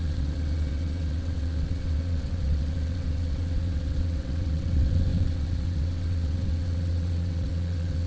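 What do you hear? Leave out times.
Fire truck engine running steadily at a constant speed.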